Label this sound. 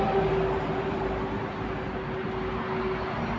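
vehicle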